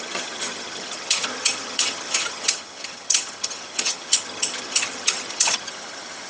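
A thin stirring stick tapping and scraping on a piece of card while glue is mixed: about fifteen light, irregular clicks, stopping about five and a half seconds in.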